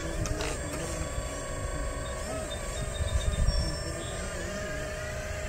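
Herrlieb 946 scale model excavator's electric drive whining steadily as its boom and arm move, the pitch of the whine shifting a little with the load.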